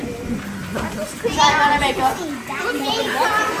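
Girls' voices chattering, quieter than close-up speech, with two stretches of talk in the middle and near the end.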